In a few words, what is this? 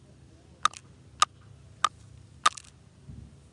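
slime tub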